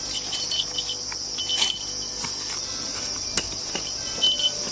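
Insects buzzing steadily in a high-pitched chorus. Scattered light clicks and rustles sound over it, the loudest about two seconds in.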